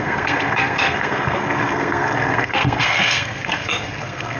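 Glass pot lid lifted off a pan of boiling broth, clinking against the pan a few times, with a louder clatter about three seconds in, over the steady sound of the broth at the boil.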